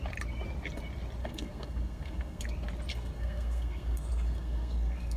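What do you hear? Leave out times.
Close-up chewing of a mouthful of pepperoni pizza: soft wet mouth clicks scattered through, over a steady low hum. Faint bird chirps sound in the background.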